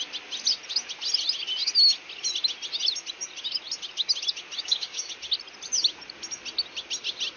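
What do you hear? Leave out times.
A feeding flock of European goldfinches twittering: many short, high chirps overlapping one another.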